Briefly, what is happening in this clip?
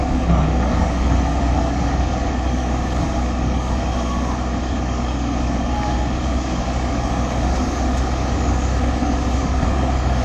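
LiuGong 915E crawler excavator's diesel engine running steadily under digging load.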